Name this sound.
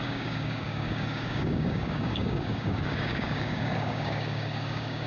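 SUV engine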